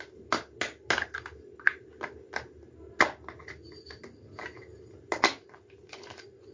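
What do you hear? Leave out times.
Plastic toy fruit and vegetable pieces and a plastic cutting board clicking and knocking as they are picked up, set down and tapped together on a tabletop, in irregular single taps over a low steady hum.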